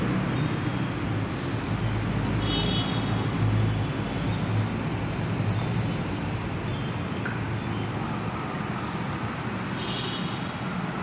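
Steady low background rumble with a few faint high chirps now and then.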